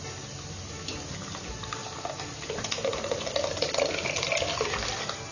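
Boiled moong and chana dal being poured from a vessel into a steel pot of cooked spinach and tomato masala, splashing and glopping in, loudest about halfway through.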